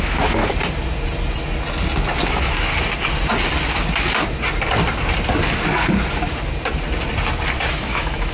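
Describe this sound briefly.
Cardboard boxes being unpacked by hand: irregular taps, knocks, scrapes and rustles as the outer box's flaps are opened and flat inner cardboard boxes are lifted out and set down.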